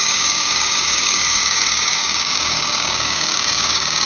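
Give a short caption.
Toy coaxial RC helicopter's small electric motors and rotors spinning: a steady high whine over a whirring hiss.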